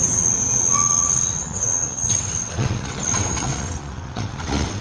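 Garbage truck down the street, its engine rumbling steadily, with a high, thin brake squeal over the first two seconds or so.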